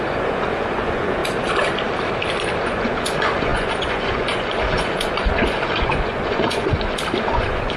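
River water flowing, a steady rush with small splashes and lapping close by, the splashes coming more often in the second half.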